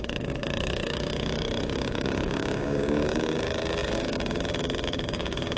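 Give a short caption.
Yamaha RX-King's two-stroke single-cylinder engine pulling through a gear under acceleration.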